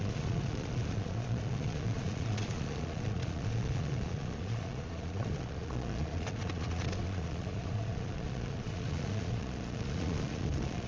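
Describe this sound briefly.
Heavy rain pattering on a moving car and hissing on the wet road, heard from inside the car, over the engine's low, steady hum.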